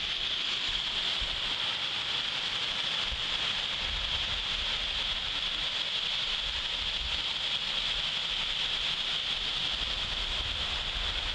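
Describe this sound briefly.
Steady outdoor night ambience: a constant high hiss, with wind buffeting the microphone in low gusts now and then.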